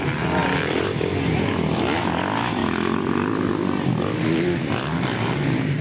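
Motocross dirt bike engines racing on the track, revving up and down as the riders work through the jumps.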